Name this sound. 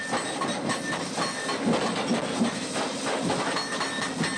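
hydraulic breaker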